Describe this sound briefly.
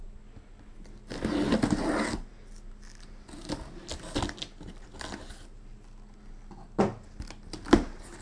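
Packing tape being cut and torn open on a cardboard shipping box.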